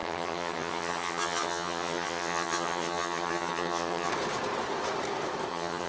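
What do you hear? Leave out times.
ACE Trains O gauge model trains running on the layout's track.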